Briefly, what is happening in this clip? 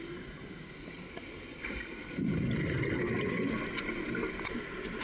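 Scuba diver breathing through a regulator underwater.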